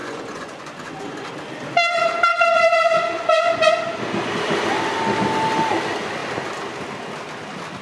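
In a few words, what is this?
train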